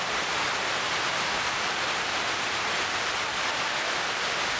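A large man-made waterfall fountain, water sheeting down a tall curved wall, gives a loud, steady rush of falling water.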